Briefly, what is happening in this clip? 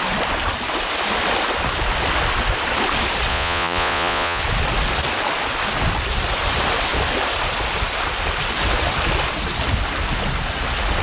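Small waves lapping on a sandy shore in calm, shallow sea water, with wind buffeting the microphone as an uneven low rumble.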